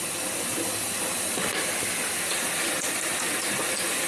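A steady hiss with a few short, faint clicks and taps.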